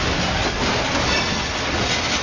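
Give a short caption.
Freight train of covered hopper cars rolling past close by: a steady, loud noise of steel wheels on rail, with repeated clicks as the wheels cross rail joints.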